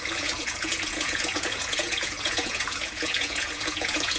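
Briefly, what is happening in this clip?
Steady running, splashing water in a plastic koi tub.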